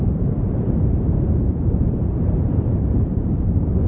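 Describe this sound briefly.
Wind rumbling on an outdoor microphone.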